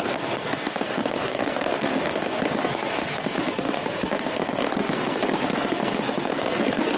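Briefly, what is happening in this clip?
Fireworks going off in a dense, continuous barrage: many aerial shells bursting and crackling in rapid succession, with no pause.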